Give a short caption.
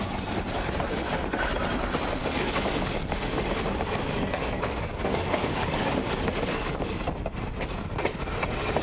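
Steam locomotive and the cars behind it rolling past close to the rails.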